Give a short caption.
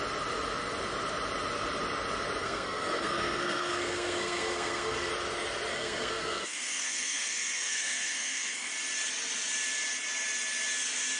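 Handheld hair dryer blowing steadily while drying wet hair, a continuous rush of air with a low motor hum that comes and goes.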